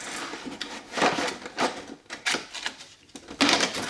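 Board-game box and packaging being handled: a run of short scraping and rustling noises, about five of them, each under half a second.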